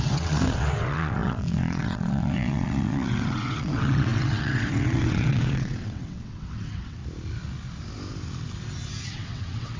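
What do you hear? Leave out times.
Several motocross dirt bikes revving hard over a dirt track, their engine pitch rising and falling as they accelerate and shift.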